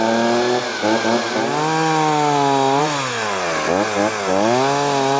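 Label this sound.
chainsaw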